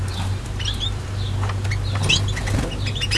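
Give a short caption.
Mixed aviary finches and small parrots chirping and calling on and off, with short high notes and a few sharp, loud calls, over a steady low hum.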